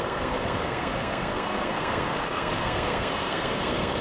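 Ocean surf breaking on the beach, a steady rushing noise, with wind buffeting the microphone.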